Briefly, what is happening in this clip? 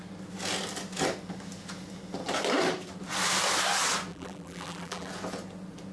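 A taped cardboard parcel being opened by hand: packing tape cut and pulled and cardboard flaps rustling.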